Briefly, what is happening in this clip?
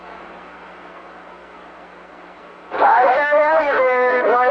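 CB radio receiver hissing with static and a faint hum.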